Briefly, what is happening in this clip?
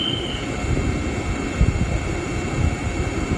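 Fujikyu 6000 series electric commuter train standing at the platform, its onboard equipment giving a steady whine of several high tones over a low hum.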